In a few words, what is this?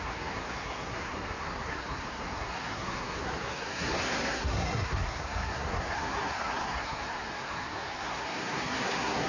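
sea waves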